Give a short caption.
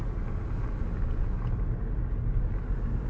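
A car driving on a road: a steady low rumble of tyre, road and engine noise.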